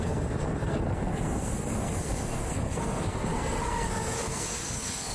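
Mumbai suburban electric local train running along the track, heard through its open doorway: a steady rumble and clatter of wheels on rail with scattered clicks. Another local train passes close alongside on the next track, and a faint whine comes up about two-thirds of the way through.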